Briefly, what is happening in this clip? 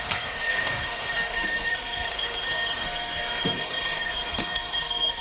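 Alarm clock bell ringing steadily and shrilly, left ringing despite the call to turn it off.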